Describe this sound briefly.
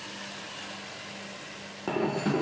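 Chicken thigh pieces and sliced onions sizzling in a stainless-steel Saladmaster pan, frying in the chicken's own fat with no oil, while a spatula stirs and scrapes against the pan.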